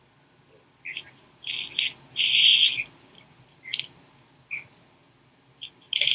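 A small bird chirping in a series of short, high-pitched calls, the longest and loudest about two seconds in.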